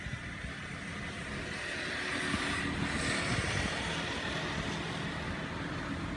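Road traffic passing: a motor vehicle goes by, swelling and fading around the middle, over a steady low rumble.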